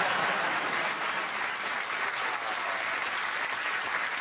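Studio audience applauding, a steady dense clapping that keeps going.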